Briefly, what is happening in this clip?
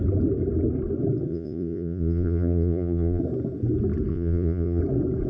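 Muffled underwater noise: a dense, steady low rumble of water moving around a submerged camera, with nothing higher-pitched above it.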